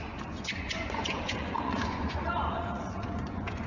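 Tennis rally in play: a quick run of sharp hits, racket on ball and ball on court, about a second in, with short squeaks and echo from the indoor arena.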